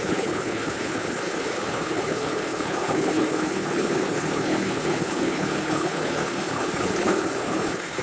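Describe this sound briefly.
Cordless reciprocating saw cutting through the go-kart's metal rear axle.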